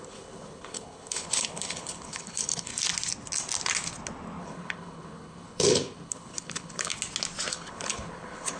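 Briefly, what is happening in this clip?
Stainless steel cookware and a lid being handled, with a few sharp clanks of metal on metal.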